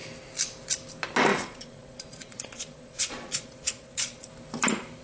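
Small metal clicks and clinks as a titanium framelock knife is taken apart with small screwdrivers: tool tips tapping and turning in the screws and metal parts knocking together, at an irregular pace.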